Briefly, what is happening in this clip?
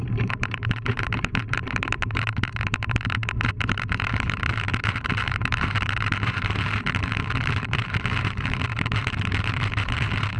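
Wind buffeting the microphone of a mountain biker's camera while the bike rolls over a rocky dirt trail. The tyres crunch on dirt and stones, and the bike rattles with frequent small clicks and knocks.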